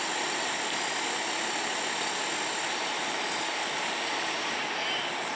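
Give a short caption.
Steady, continuous rumble and hiss of fire engines running at the scene.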